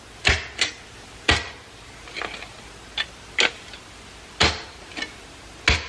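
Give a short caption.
Digging with a hand post-hole auger in dirt.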